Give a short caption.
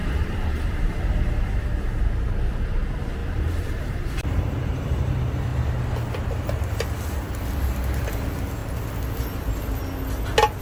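Low, steady rumble of passing street traffic, with a few sharp clicks of utensils at the griddle.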